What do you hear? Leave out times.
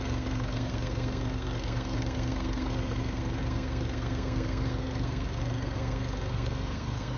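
Wood-Mizer LX55 portable band sawmill with its small engine running steadily while the band blade saws a board off a log.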